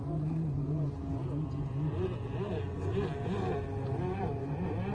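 An engine running, its pitch rising and falling over and over.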